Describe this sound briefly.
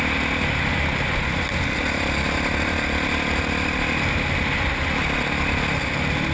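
Dirt bike engine under way with the pitch stepping up and down through the gears.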